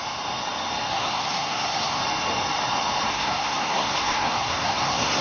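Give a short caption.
A knife chopping a parasol mushroom on a cutting board.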